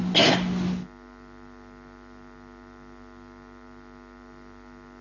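Steady electrical mains hum on the broadcast sound, with one short sharp noise about two-thirds of half a second in. The hum cuts out at about a second and a half, leaving near silence with only a faint, steady multi-tone hum.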